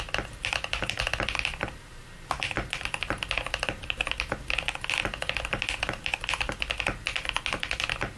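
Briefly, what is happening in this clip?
Typing on a Vortex KBt Re:68 mechanical keyboard with lubed KTT Strawberry linear switches, an FR4 plate and Drop DCP keycaps, its case dampened with PE foam, Kilmat and EPDM tape. Two long stretches of fast, continuous keystrokes, a pause with a single click.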